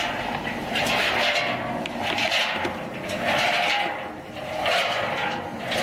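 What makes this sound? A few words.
mixing drum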